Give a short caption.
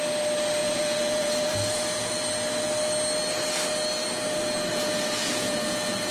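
Dirt Devil Power Reach multi-cyclonic bagless canister vacuum running steadily, its motor giving a constant whine over the hiss of air through the hose, as the wand is worked along the carpet edge. A few brief swells in the hiss come as the nozzle moves.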